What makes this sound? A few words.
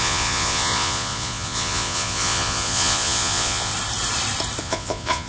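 sizzling pan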